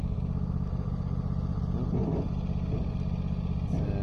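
Steady low hum of an idling engine. About two seconds in there is a short plastic clatter as a black plastic roof-rail clip is pressed and bent onto its rail piece.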